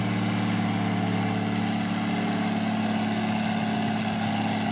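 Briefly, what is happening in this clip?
John Deere 3040 tractor's diesel engine running hard under load while pulling a weight-transfer sled.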